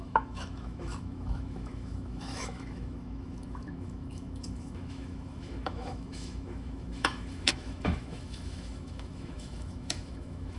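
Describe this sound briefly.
Food preparation: scattered knocks and clinks of a kitchen knife on a wooden cutting board and a metal fork working in a tin can and against a ceramic bowl, over a steady low hum.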